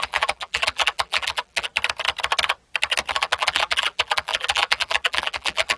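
Fast, continuous clicking, many sharp clicks a second, with a couple of brief breaks in the first half.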